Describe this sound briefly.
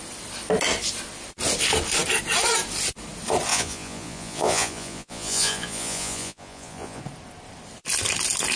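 Kitchen food-prep sounds.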